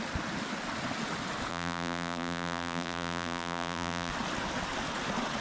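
Mountain spring water running and splashing close by, a loud, steady rush.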